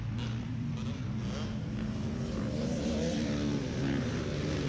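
Motocross dirt bike engines revving on the track, their pitch rising and falling.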